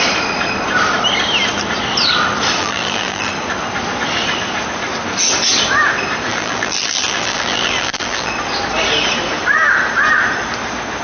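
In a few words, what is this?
bird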